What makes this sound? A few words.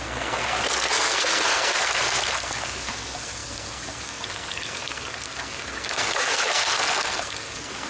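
sea waves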